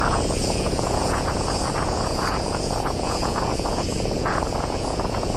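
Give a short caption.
Cicadas buzzing steadily in the trees, a continuous high hiss, over a low outdoor rumble, with soft irregular crunching steps on the dirt road.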